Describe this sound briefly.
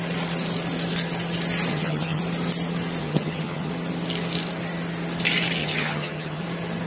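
Whole spices and bay leaves sizzling in hot oil in a kadai for a tempering.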